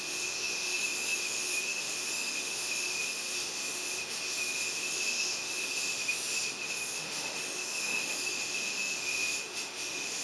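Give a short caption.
Steady high-pitched insect chorus with one constant shrill tone, and a faint low hum underneath.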